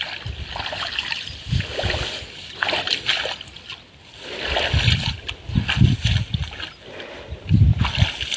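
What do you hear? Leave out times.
Hands splashing and sloshing in shallow muddy water in irregular bursts, with low thuds, as a fishing net is worked through the water by hand.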